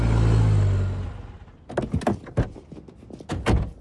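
Station wagon pulling into a driveway, its engine rumbling and dying away over the first second, then car doors opening and shutting: about six sharp knocks between two and four seconds in, the loudest near the end.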